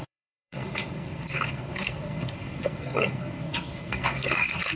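Hand working water into flour in a steel plate to make bhakri dough: irregular faint crunching, scraping and tapping of fingers and flour against the metal, a little busier near the end.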